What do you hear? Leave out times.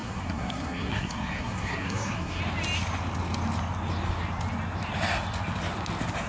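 Hoofbeats of a horse cantering loose on soft arena dirt, a soft repeated thudding.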